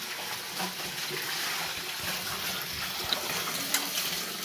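Tap water running into a concrete laundry sink while clothes are washed by hand, with steady splashing and dripping as a wet garment is lifted and wrung.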